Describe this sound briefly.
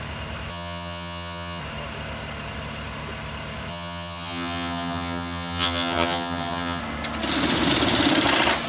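Engines of rail-mounted track maintenance machines running steadily.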